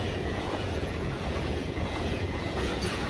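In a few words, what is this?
freight train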